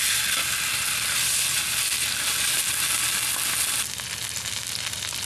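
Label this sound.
frying food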